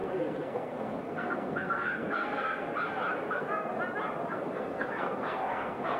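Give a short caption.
Staffordshire Bull Terriers barking and yapping again and again over the steady chatter of a crowd.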